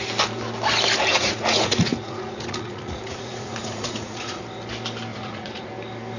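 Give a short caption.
Plastic wrapping crinkling and rustling as plastic-wrapped acrylic panels are handled and lifted out of foam packing.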